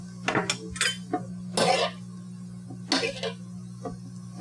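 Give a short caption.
Metal tongs clicking and scraping against a stainless steel sauté pan as penne pasta is tossed, in about a dozen irregular clatters, over a low steady hum.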